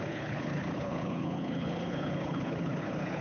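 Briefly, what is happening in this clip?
Small engine of a kid-size mini monster truck running steadily as it spins donuts in loose dirt.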